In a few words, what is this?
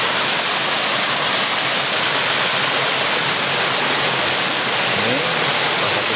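waterfall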